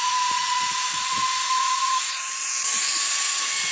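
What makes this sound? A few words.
power tool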